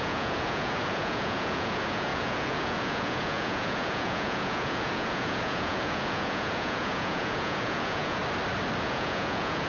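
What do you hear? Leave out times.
Steady, loud rush of airflow over a tail-mounted camera on an Evektor Eurostar ultralight in cruise flight, with the engine and propeller noise blended into it.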